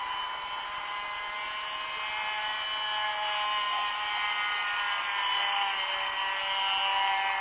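Radio-controlled high-wing model airplane's motor and propeller whining, heard from a camera on board. Several steady tones drift slowly in pitch, and the sound gets a little louder from about two and a half seconds in.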